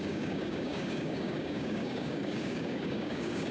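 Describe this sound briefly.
Covered hopper cars of a freight train rolling past close by: a steady, loud rumble of steel wheels on rail, with repeated clicks as the wheels cross rail joints.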